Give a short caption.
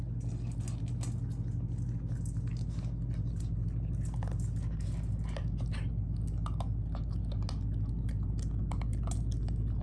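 An eight-week-old Rottweiler puppy eating dry kibble from a stainless steel bowl.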